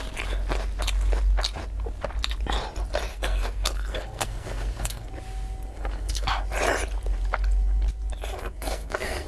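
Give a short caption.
Close-miked mouth sounds of eating braised pork knuckle: wet chewing, biting and smacking of skin and meat, a steady run of irregular clicks and smacks over a low, steady hum.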